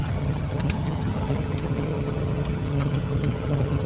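Electric golf cart in motion: a steady low rumble of the ride, with a thin, even whine that comes in about a second in and holds.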